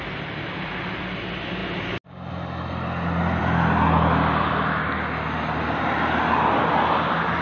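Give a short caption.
Road vehicles passing one after another, each one's engine and tyre noise swelling and fading.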